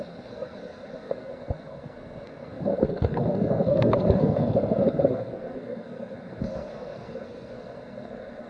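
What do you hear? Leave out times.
Scuba regulator breathing heard underwater.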